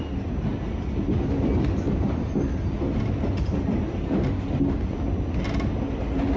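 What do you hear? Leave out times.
R46 subway car running along the track, heard from inside.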